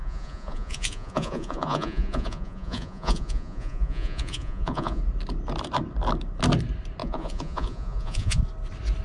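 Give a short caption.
Small metal clicks and rattles of locking pliers and a nut, washers and cam plate being handled and tightened on a fuel-door lock.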